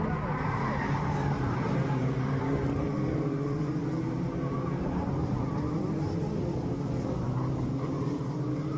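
A pack of BriSCA F2 stock car engines racing past at close range. Several engines sound at once, their pitch rising and falling as the cars go round the bend.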